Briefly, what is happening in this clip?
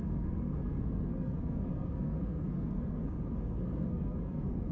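Airliner cabin noise inside an Airbus A320.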